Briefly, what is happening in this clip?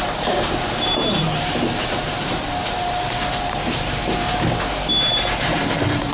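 Kone elevator car running on its descent: a steady low rumble of the ride.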